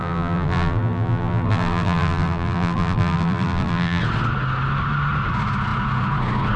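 Subaru WRX STI's turbocharged flat-four engine heard from inside the cabin under hard driving on track, its pitch stepping up and down several times. About halfway through, the tyres start squealing through a corner and keep squealing to the end.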